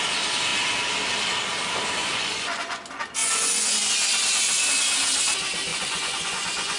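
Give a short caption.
Circular sawmill blade powered by a steam tractor, cutting through a log.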